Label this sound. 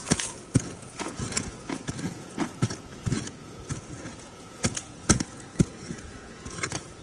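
hoe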